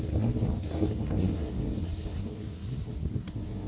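Wind buffeting the phone's microphone, a continuous, irregular low rumble.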